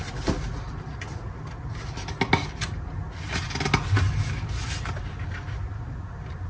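Paper pages of a softcover art book being turned by hand: soft rustles and flaps, busiest around the middle as several pages are flipped.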